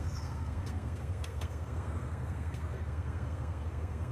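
Steady low rumble of road traffic, with a few faint clicks over it.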